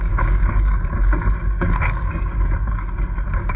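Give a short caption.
Polaris RZR XP side-by-side running along a rough dirt trail: a steady engine drone with wind on the microphone, plus knocks and rattles from bumps.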